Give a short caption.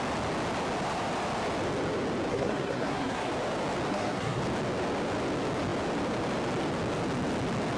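Helicopter in flight heard from aboard: a loud, steady rush of rotor and engine noise on a camcorder microphone.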